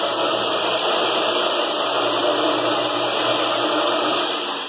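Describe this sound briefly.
Electric floor buffer's motor running steadily.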